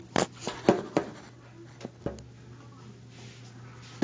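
Handling knocks and taps as a phone camera is moved about and set down on a tiled floor: a quick run of sharp taps in the first couple of seconds, then a louder thump near the end.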